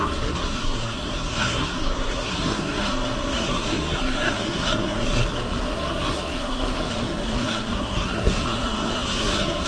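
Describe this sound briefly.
A small boat's motor running at a steady speed, with water rushing past and slapping against the hull in irregular splashes.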